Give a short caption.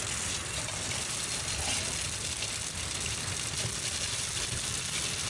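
Food sizzling in a frying pan over a portable gas stove, with the burner's steady hiss.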